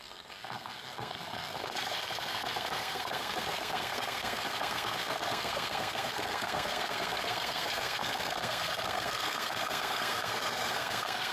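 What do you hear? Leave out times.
Cordless drill running steadily, spinning a spool to wind fishing line off a supply spool with a whirring hiss.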